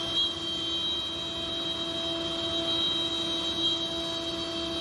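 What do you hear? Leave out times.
CNC router spindle running and cutting a wooden sheet: a steady machine whine with several fixed pitches over constant cutting noise.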